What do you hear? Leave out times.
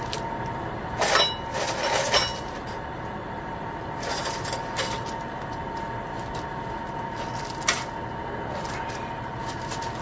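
Metal clanks and knocks as the steel rear end section of a go-kart frame is worked free and lifted out, a few scattered hits over a steady background hum with a faint high tone.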